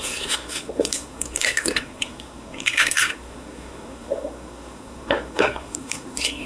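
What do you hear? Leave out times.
Raw eggs being cracked open by hand.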